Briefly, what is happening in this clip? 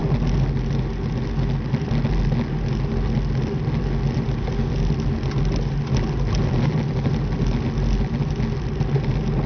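Steady rush of wind over a bike-mounted camera's microphone, with road-bike tyres rumbling on brick paving at about 45 km/h.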